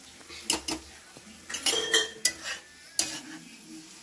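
Metal kitchen utensils clinking and knocking against pots and dishes: several sharp clinks, a few with a brief ring around two seconds in.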